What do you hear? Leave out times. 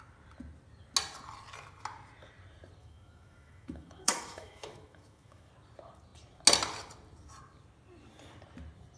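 A spoon clinking against a blender jar and plate as banana slices are scooped up and dropped into the jar.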